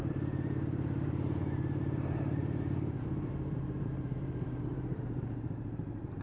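Motorcycle engine running at steady revs while riding. Near the end it eases off into a looser, uneven throb.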